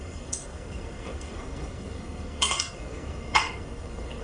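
A spoon clinking against a soup bowl twice, about two and a half and three and a half seconds in, with a faint tap about half a second in.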